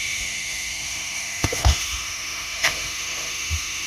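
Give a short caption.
Electric hair clippers buzzing steadily, with a few sharp clicks.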